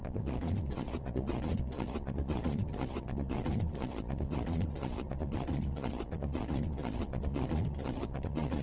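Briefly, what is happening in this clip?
Low rumble inside a car driving on a snowy road, with many small uneven knocks throughout.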